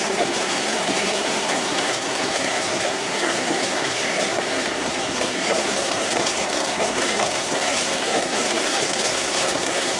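Steady running noise inside a moving vehicle, likely a train, with small clicks and rattles scattered through it.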